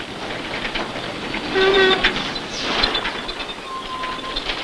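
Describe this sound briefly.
Steam locomotive whistle blowing in a rail yard.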